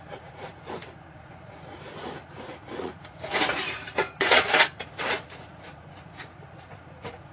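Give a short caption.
Pencil scratching marking lines onto a sheet-steel computer case panel, with a metal speed square sliding and scraping across the steel.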